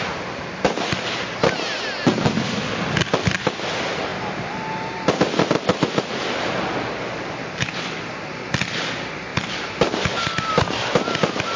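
Aerial fireworks shells bursting, many sharp reports coming in quick clusters throughout.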